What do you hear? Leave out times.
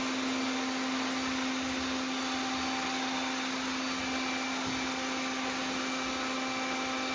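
Many robot vacuums running at once: a steady, unbroken whir of hiss with several steady hum tones layered together.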